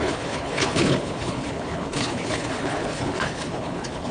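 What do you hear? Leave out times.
Paper cone coffee filters and their cardboard box being handled.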